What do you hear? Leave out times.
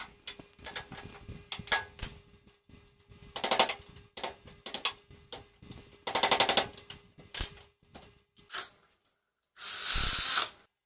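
A hammer driving a steel punch against an aluminium chassis rail: an irregular run of sharp metal strikes, some singly and some in quick clusters, with a faint steady tone underneath.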